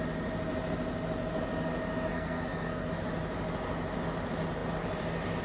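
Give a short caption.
Propeller aircraft's piston engine running steadily in flight, heard from inside the cabin of the camera plane.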